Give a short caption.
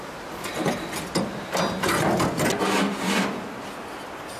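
Parts of a worn gas grill being handled and taken apart for a rebuild.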